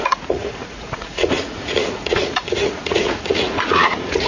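Irregular small taps and clicks of cookware and utensils being handled at a stovetop around nonstick frying pans.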